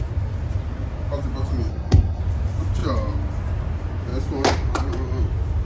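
Two sharp kicks of a soccer ball by a bare foot, about two and a half seconds apart, over a steady low rumble.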